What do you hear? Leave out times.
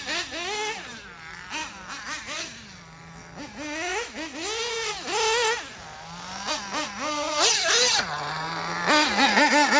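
Mugen MBX7R 1/8-scale nitro buggy's Picco P3R engine revving up and dropping off again and again as it laps the track.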